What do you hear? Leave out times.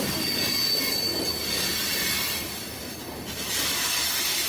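Freight cars rolling past on the rails, their steel wheels squealing in high, steady tones that come and go over the running noise of the wheels.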